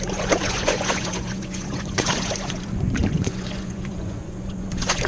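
Fishing boat on the water: a steady low motor hum with water and wind noise, broken by scattered short clicks and knocks.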